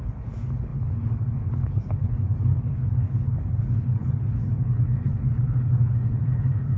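Ginger tabby cat purring steadily close by, a low continuous rumble.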